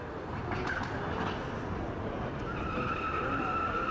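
Car tyres squealing over loud rushing noise, with one long steady squeal from a little under three seconds in until near the end.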